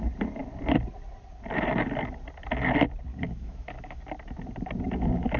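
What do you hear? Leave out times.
Underwater noise through a camera housing mounted on a speargun: a heavy low rumble of moving water with frequent small clicks and knocks, louder in stretches.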